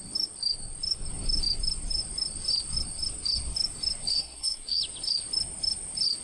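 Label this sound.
insects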